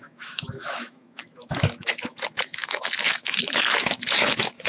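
Trading-card pack wrappers crinkling and tearing open as packs are handled. From about one and a half seconds in it becomes a dense run of irregular crackles.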